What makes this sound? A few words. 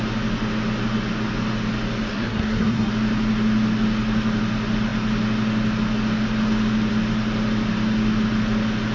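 hum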